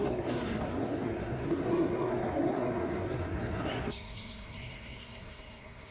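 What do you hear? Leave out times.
Rural summer ambience: insects chirring steadily on several high tones, with a few short bird chirps.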